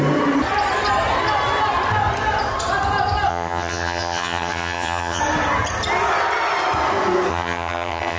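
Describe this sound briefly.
Live game sound in a gymnasium: a basketball bouncing on the hardwood court as it is dribbled, with spectators' voices echoing through the hall.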